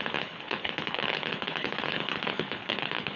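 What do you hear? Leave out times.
Fireworks star mine barrage going off.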